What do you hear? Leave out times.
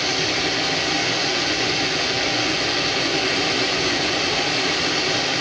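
Water heating in a glass electric kettle, a steady hiss and low rumble as small bubbles form on the glass before a full boil, slowly getting louder.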